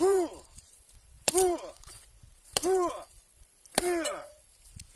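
Hatchet chopping into a rotten log: five blows about 1.3 seconds apart, each a sharp strike followed at once by a short, loud tone that drops in pitch.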